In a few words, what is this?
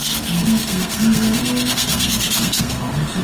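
paint brush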